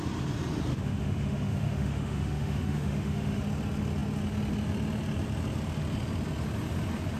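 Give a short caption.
Rickshaw engine running steadily with a low, even hum.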